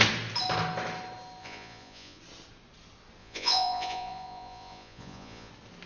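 An apartment door chime rung twice, about three seconds apart, each time a two-note ding-dong (higher note, then lower) that rings on and fades. A short thump comes just before the first chime.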